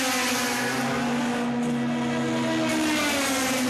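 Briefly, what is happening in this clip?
Turismo Nacional Clase 2 touring race car engines running at speed on the straight.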